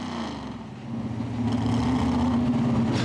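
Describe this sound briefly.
Pro Stock four-wheel-drive pulling truck's engine at full throttle pulling the sled.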